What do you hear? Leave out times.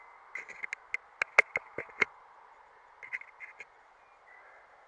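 Handling noise from an action camera.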